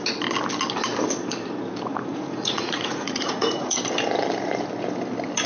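Drinking the leftover coconut water straight from a tilted bowl: sips of liquid with light clinks against the bowl.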